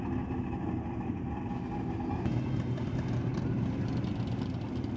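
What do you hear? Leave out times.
Several sports-car engines idling close by, with a McLaren MP4-12C's twin-turbo V8 among them.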